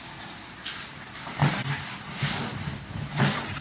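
Two faint, short vocal sounds, about a second and a half and three and a half seconds in.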